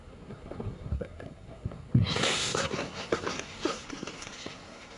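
Saint Bernard sniffing at close range, with a sudden burst of loud breathy sniffs about two and a half seconds in and shorter sniffs after, over small knocks and rustles.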